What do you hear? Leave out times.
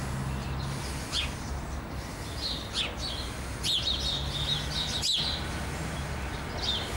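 Small birds chirping, many short high chirps in quick irregular succession, over a steady low background hum.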